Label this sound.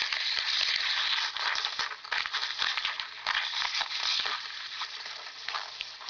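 paper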